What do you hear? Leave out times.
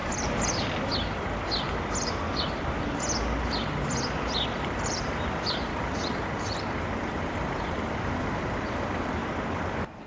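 Diesel buses running at a bus stop.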